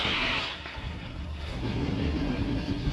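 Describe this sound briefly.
Wind buffeting the microphone while a snowboard slides downhill.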